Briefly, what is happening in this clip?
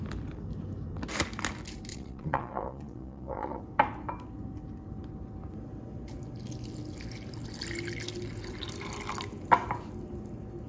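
Pieces of dried wakame clicking into a glass bowl from a scoop, with a few knocks against the glass.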